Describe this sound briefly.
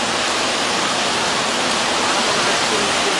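Floodwater rushing down a city street as a fast torrent: a loud, steady rush of water.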